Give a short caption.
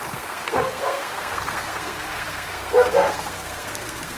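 A dog barking: a quick run of four short barks.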